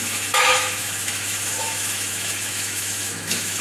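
Kitchen tap running steadily into a sink, with one loud splash about half a second in as baking paper is wetted under the stream.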